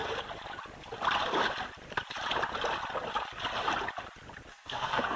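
River water splashing and churning in uneven surges as a person is dragged through it by a hooked catfish.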